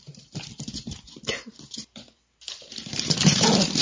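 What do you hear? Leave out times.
Two Pomeranians playing chase: paws scrabbling and skittering on a wooden floor and jute rug, with scuffling and rustling as they tussle, in short scattered bursts.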